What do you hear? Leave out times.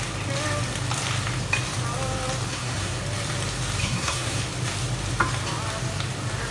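Chicken sisig being stirred in a frying pan: a utensil scraping and clicking against the pan over a faint sizzle.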